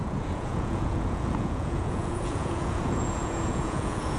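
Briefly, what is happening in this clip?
Steady low rush of wind over a chest-mounted GoPro as a mountain bike rolls along a cycleway, with road traffic noise underneath.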